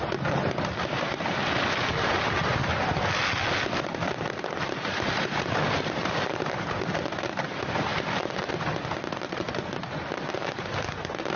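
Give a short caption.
Fireworks display.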